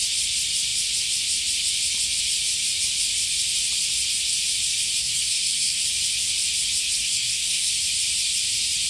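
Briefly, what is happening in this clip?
Large brown cicada (abura-zemi) singing: a steady, high-pitched, hiss-like buzz that carries on without pause or pulsing.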